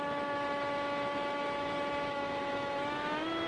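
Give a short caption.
Foam RC plane's motor and propeller, heard from a camera on the plane's nose.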